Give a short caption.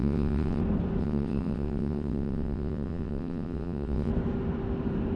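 Steady low engine drone of harbour shipping, a hum of several steady tones over a low rumble of wind on the microphone, with a few faint clicks.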